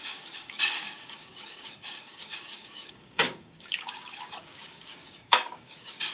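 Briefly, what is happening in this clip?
A metal utensil stirring and scraping in a stainless steel saucepan as chicken stock is poured into a hot flour-and-margarine roux to make béchamel.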